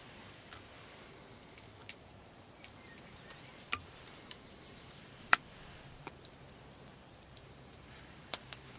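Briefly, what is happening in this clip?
A small wood campfire crackling quietly.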